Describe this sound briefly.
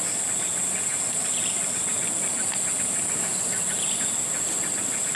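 Steady, high-pitched chorus of insects shrilling without a break, with a few faint short chirps scattered over it.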